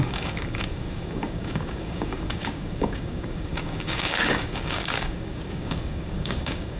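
Plastic parts bags crinkling and small screws clicking as a hand rummages through drone hardware on a silicone work mat, with the loudest rustle about four and a half seconds in.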